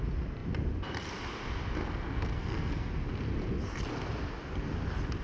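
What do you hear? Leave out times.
Hockey skates scraping and carving on the ice, with many short knocks of the stick on the puck, over a steady low rumble.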